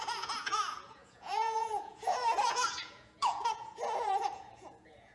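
Baby laughing in about four loud, high-pitched bursts with short pauses between them.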